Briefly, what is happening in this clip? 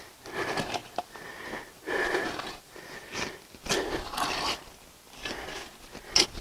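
Shovel blade jabbing into a pile of loose soil and tossing it into a hole.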